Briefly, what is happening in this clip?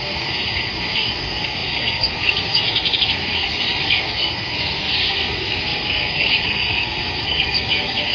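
Many birds calling at once, a busy mix of chirps and whistles.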